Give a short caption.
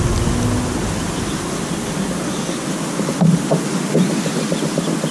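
Soft knocks and handling noise from a baitcasting rod and reel being worked in a kayak, over a faint steady low hum.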